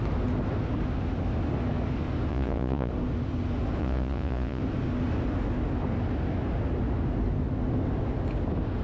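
Vessel's engines running with a steady low hum, mixed with wind buffeting the microphone.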